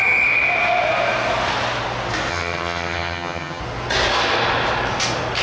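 Ice hockey rink sounds: sharp knocks and thuds of puck and sticks against the boards, echoing in the arena over a steady crowd-and-rink hiss. A steady high tone of about a second sounds near the start.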